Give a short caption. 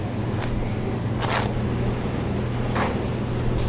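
Bakery work sounds: several short scrapes and rustles over a steady machine hum.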